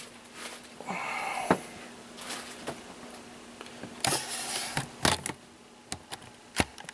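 Handling noise: scattered sharp clicks and knocks with two short rustles, as the camera is moved about the battery box, over a faint steady hum.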